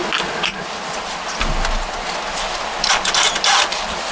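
Handling clicks and scrapes as a backing-pad adapter is fitted into a cordless drill's chuck: two sharp clicks near the start, a dull knock, then a quick cluster of four or five clicks about three seconds in. The drill motor is not running.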